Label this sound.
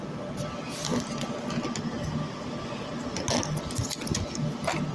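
clicks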